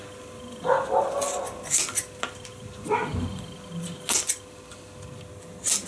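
Scissors snipping through a foam handlebar grip cover, several short, sharp snips at irregular intervals with soft handling rustle between them.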